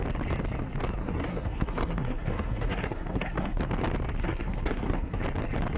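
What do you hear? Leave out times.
Loud, steady wind buffeting on the microphone of a camera riding on a moving motorcycle, blotting out the engine.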